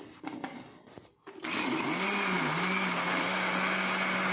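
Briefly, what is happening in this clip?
A few handling knocks.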